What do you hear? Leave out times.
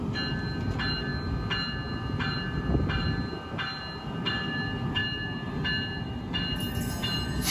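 New Jersey Transit electric push-pull train with double-deck coaches rolling through a station.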